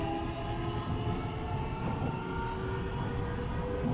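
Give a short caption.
Nankai electric commuter train running on its rails, heard from the front cab: a steady rumble of wheels on track under a whine of several tones that slowly rises in pitch.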